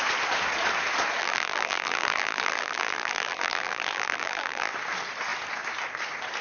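Audience applause, a dense clapping that slowly dies down toward the end.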